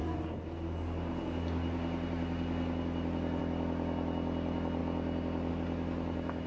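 Vehicle engine idling steadily, a low hum at a fixed pitch, fading out near the end.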